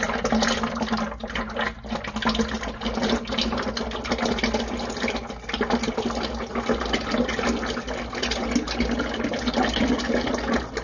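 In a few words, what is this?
oil pouring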